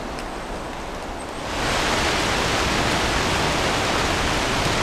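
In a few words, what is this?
rain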